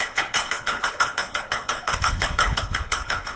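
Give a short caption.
Egg being beaten with salt in a small ceramic bowl with a spoon: rapid, even clinks of the spoon against the bowl.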